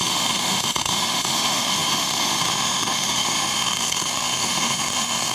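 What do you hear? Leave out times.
MIG welder arc crackling steadily as a weld run is laid onto a steel tapered roller-bearing cup.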